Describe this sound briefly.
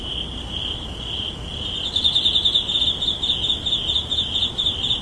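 Autumn insects singing in a continuous high, rapidly pulsing trill.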